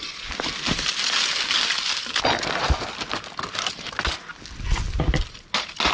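Dry fallen leaves crunching and crackling as they are handled, with sharp twig clicks and snaps scattered through, as a bundle of dry leaves and sticks is laid onto a campfire; the snaps cluster in the second half.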